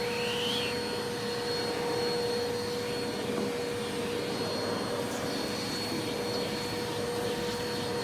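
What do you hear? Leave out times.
Eureka NEU180B Power Speed upright vacuum running through its hose and hand tool as the tool is worked over stair carpet, drawing up ground-in dust and dirt. A steady rushing drone with a constant hum.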